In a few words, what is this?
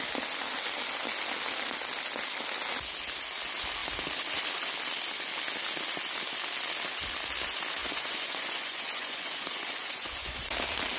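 rain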